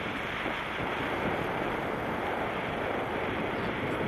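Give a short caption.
Wind rushing over the camera microphone in tandem paraglider flight, loud and steady.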